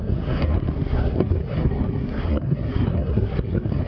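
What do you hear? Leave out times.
Mountain bike riding over a gravel road with wind on the microphone: a steady low rumble of wind and tyres on gravel, with many small ticks and rattles from the bike.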